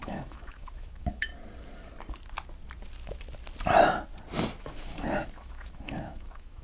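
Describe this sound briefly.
A person chewing tortilla chips with her mouth closed: soft crunches and small clicks.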